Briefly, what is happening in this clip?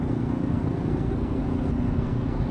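Yamaha XSR155's single-cylinder engine through its stock exhaust, heard from the rider's seat while riding.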